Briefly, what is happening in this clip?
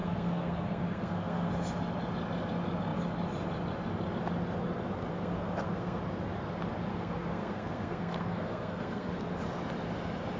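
Road traffic at an intersection: a steady low hum throughout.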